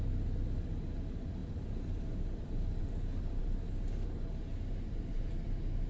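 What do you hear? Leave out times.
Double-decker bus's diesel engine running while under way, a steady low rumble with a loud exhaust note from a burst turbo exhaust, heard inside the upper deck.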